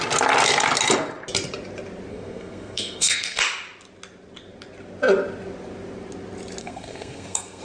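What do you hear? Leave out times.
Glassware clinking and clattering: a stemless glass is taken from a cabinet.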